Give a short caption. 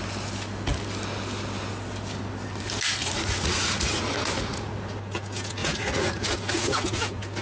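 A cardboard shipping box being handled and opened.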